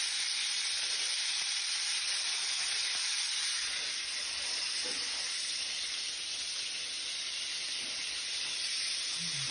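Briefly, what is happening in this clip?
Seasoned shrimp and chicken sizzling in oil in a frying pan.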